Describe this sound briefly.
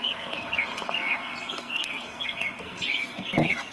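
Dawn chorus of many small birds chirping rapidly and continuously.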